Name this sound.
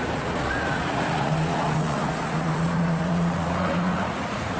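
car engine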